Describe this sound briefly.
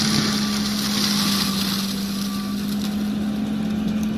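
John Deere 333G compact track loader's diesel engine running under load with a steady hum that wavers slightly in pitch, while its MH60C mulching head shreds brush in noisy surges. The loader's backup alarm beeps in three short spells.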